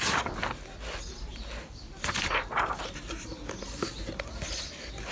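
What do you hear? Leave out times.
Glossy magazine pages being turned and handled, with a few short paper rustles and swishes.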